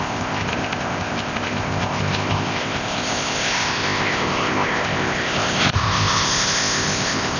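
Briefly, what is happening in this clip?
Cars and vans driving through deep water on a flooded road, their tyres throwing up spray with a rushing hiss that swells and fades as each one passes, over the steady noise of heavy rain.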